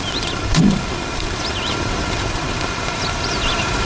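A car door shut once with a sharp thud about half a second in. Faint high chirps run in the background, and a low drone comes in near the end.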